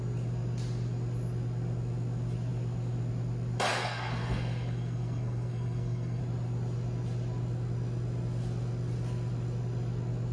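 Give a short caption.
Steady low hum of a restaurant's ventilation system.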